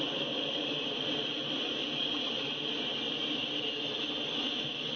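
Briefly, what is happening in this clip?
Autorack freight cars rolling past: the steady rumble and hiss of steel wheels running on the rails.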